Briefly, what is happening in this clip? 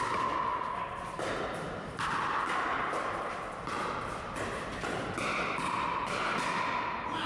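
Pickleball paddles striking a hard plastic ball in a rally.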